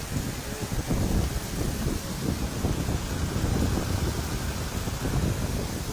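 Heavy rain pouring down onto a flooded street, with a loud, uneven low rumble underneath that starts right at the beginning.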